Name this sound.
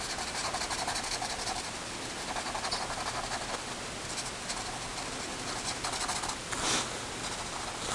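pen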